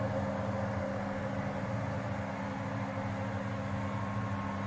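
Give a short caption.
Steady machine hum with a low, even drone.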